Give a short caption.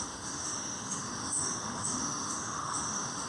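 Steady high-pitched insect trilling, likely crickets.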